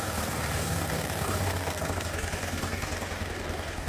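Pickup truck's engine idling with a steady low throb.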